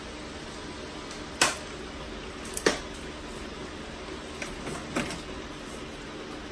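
Steady low background hum with a few isolated clicks and knocks from tableware being handled while eating sushi: a sharp knock about one and a half seconds in, another a second later, then fainter clicks.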